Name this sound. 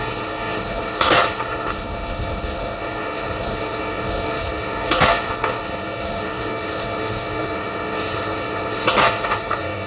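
air cannon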